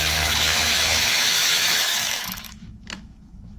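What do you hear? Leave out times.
Milwaukee cordless ratchet running in three steady bursts.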